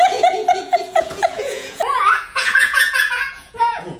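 A person laughing hard in quick repeated bursts, about four a second, for the first second and a half, then more laughter mixed with voices.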